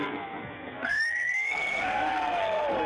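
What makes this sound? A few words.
dirt bike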